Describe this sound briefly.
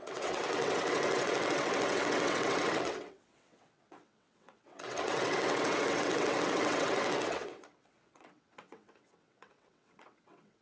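Household sewing machine running a straight stitch along a trouser side seam in five separate runs.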